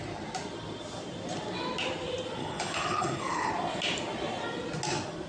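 A metal spoon tapping and clinking against a ceramic bowl while spooning batter, about five light taps roughly a second apart.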